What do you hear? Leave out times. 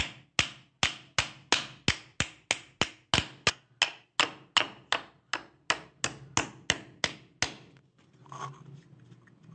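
Hammer driving steel nails into a wooden plank on a steel block.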